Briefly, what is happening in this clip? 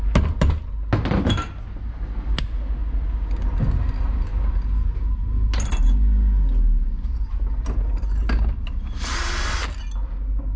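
Hand tools and metal parts knocking and clicking as a two-stroke brush cutter engine is taken apart.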